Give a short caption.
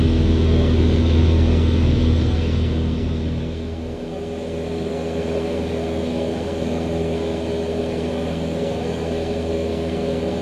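Steady drone of a light airplane's piston engine and propeller, heard on board in flight.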